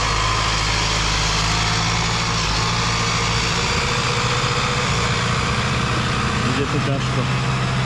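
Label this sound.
tractor engine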